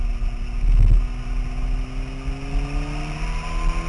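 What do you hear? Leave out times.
Sport motorcycle engine at track speed, heard from a camera on the bike's tail. Its pitch climbs and falls in long sweeps as the rider opens and closes the throttle.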